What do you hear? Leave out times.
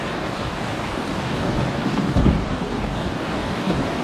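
Fast river rapids rushing over rock, a steady roar of white water.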